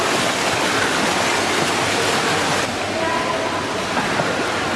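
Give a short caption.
Swimmers kicking through pool water, a steady rushing splash with a few sharper splashes now and then.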